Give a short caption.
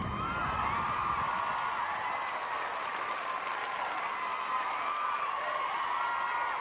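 Audience cheering and applauding.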